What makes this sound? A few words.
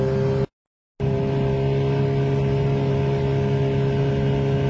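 engine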